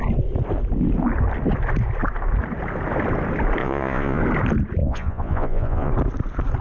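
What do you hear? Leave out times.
Water rushing and splashing over a GoPro mounted on a surfboard moving through the surf, with wind buffeting the microphone.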